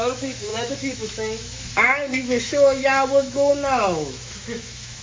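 Burger patties frying on an electric griddle, a steady sizzle underneath. Over it, louder, a woman's wordless voice in sliding and long held notes for about four seconds.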